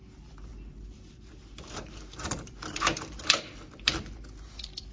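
A key working the lock of a metal doorknob, then the knob being turned: a run of separate metallic clicks and rattles, the sharpest about three and a half seconds in.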